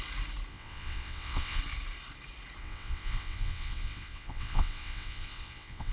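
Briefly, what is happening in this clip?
Skis sliding and scraping over packed snow on a downhill run, with wind rumbling on the microphone and a few short knocks.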